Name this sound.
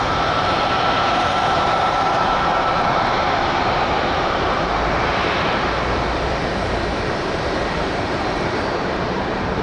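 jet engine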